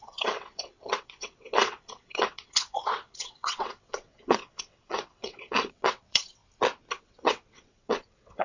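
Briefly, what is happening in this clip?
Close-miked chewing of raw beef omasum and raw beef liver.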